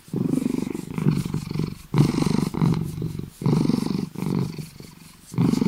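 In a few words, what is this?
cat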